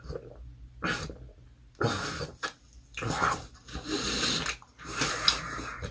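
A person drinking cola from a plastic soda bottle, then breathing out in a string of short puffs through pursed lips.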